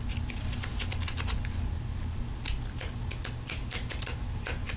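Unsleeved trading cards being shuffled by hand, giving a run of irregular sharp card clicks that grows busier in the second half. A steady low hum of recording noise lies underneath.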